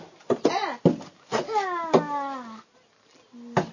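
Repeated sharp thumps of a hanging cardboard box being struck, about six hits. In the middle, a child's voice gives a long, drawn-out cry that slowly falls in pitch.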